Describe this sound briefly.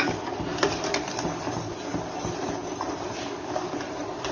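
Steel spoon stirring melted jaggery syrup in a metal pan: irregular scraping and clinking of metal on metal, with clusters of sharper knocks now and then.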